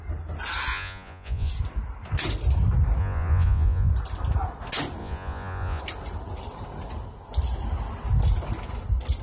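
Scattered metallic clicks and clinks of hand tools working on the mini bike's handlebars and front fork, with two sharp clicks about two and a half and five seconds in, over low handling rumble.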